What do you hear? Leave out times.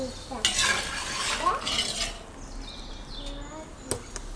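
A metal skimmer scraping and clinking against a cast-iron kazan in several irregular bursts, with a few sharp clinks, as pieces of meat are scooped out of the pot.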